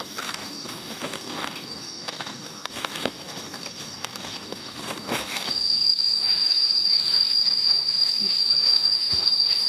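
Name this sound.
cicada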